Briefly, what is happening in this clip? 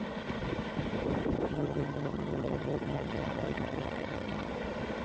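Freightliner Argosy prime mover's diesel engine idling steadily, with wind rumbling unevenly on the microphone.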